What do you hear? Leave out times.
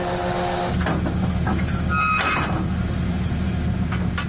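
Metal clanks and clicks of a head cart's tongue and safety chain being hitched to a pickup's receiver hitch, a scatter of short knocks over a steady engine hum.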